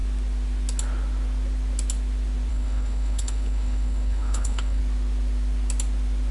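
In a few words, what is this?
computer mouse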